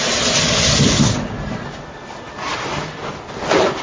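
Kitchen sink faucet running, shut off about one and a half seconds in. A brief loud swish comes near the end.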